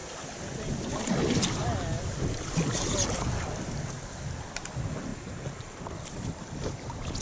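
Wind buffeting the microphone over river water splashing against a paddle board, with a few sharp knocks from the paddle and board.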